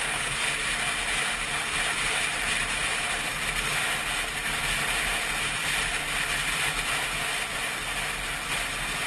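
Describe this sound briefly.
Yamaha WR125's 125 cc single-cylinder four-stroke engine running steadily at road speed, mixed with steady wind rush on the microphone.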